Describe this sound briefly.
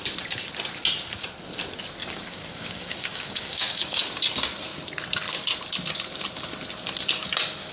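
Dogs resting close by, making many irregular small clicks and smacks without a steady rhythm.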